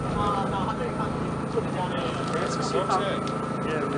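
Indistinct background voices over a steady low mechanical hum, with a thin steady high whine running under it.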